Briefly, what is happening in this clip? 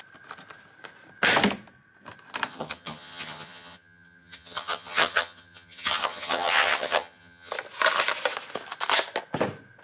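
Objects being handled at close range: irregular knocks and thunks with bursts of crinkling, rustling packaging, and a faint steady high tone underneath.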